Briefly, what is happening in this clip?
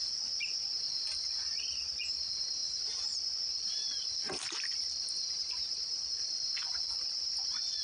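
Several short splashes and sloshes of water as a hooked tilapia thrashes at the surface and is lifted out on a fishing line. Under them runs a steady high-pitched drone of insects.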